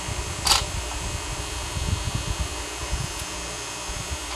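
Soft handling noises of fingers working the glued glass lens cover off an SC3 action camera, with one brief scrape about a second in.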